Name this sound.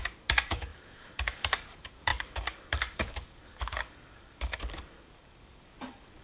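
clicking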